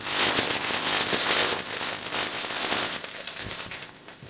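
Clear plastic packaging bag crinkling as it is handled and opened to take out a pair of pants, dying away near the end.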